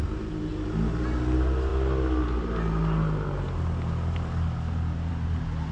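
A motor vehicle's engine running close by, starting just after the opening; its pitch rises and falls around one and a half seconds in, then holds steady.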